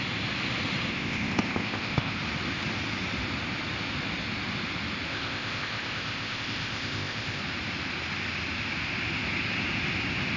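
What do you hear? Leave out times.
Small waves breaking and washing up a sandy beach: a steady rushing surf that swells and eases several times, loudest late on.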